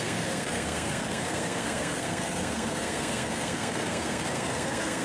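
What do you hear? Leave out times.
Air bubble vegetable washing machine running, a loud, steady, even machine noise that does not change.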